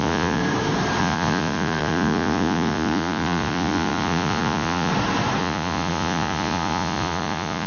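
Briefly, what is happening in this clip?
Twin rear-mounted turbofan engines of a Bombardier Challenger business jet landing: a steady jet rush that grows louder as it touches down and passes.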